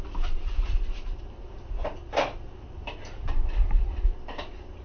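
A serving spoon clinking and knocking against a saucepan and bowls as chili is dished out: a string of irregular knocks, the loudest about two and a half seconds in.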